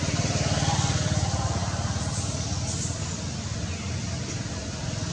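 A motor vehicle's engine running, a steady low rumble that swells a little about a second in and eases off again.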